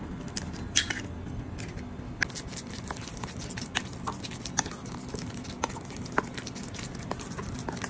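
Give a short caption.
A plastic spatula stirring a sticky ground-meat siomai filling in a bowl: irregular small clicks and squelches.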